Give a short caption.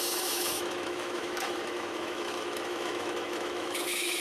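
Wood lathe running with a steady motor hum while a turning chisel cuts into a spinning hard maple blank, a scraping, rasping chip-cutting sound.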